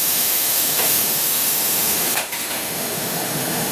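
Hamburger patty sizzling on a commercial flat-top griddle, a steady hiss. A light click comes about a second in and a sharper click about two and a half seconds in, after which the sizzle is a little quieter.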